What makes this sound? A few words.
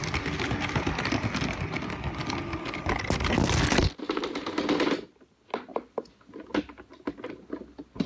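handling noise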